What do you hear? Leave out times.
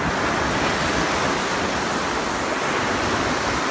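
Lake Superior waves breaking on a sand and pebble beach: a steady, continuous rush of surf.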